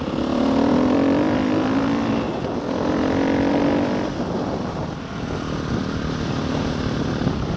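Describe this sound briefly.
Enduro motorcycle engine running as it is ridden, revving up and easing off.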